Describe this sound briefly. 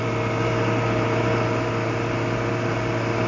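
A steady machine hum with hiss and several constant tones over a low drone, from equipment in an exhaust gas test room.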